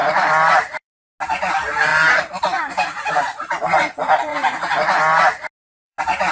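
Domestic geese honking and cackling in repeated calls. The sound cuts out completely twice, briefly.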